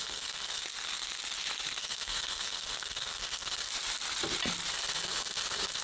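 Seafood frying in hot oil in a pan: a steady sizzle with small crackles, and one sharper pop about two-thirds of the way through.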